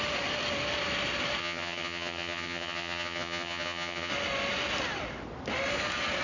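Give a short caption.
Corded electric drill running with a steady whine, drilling into wood.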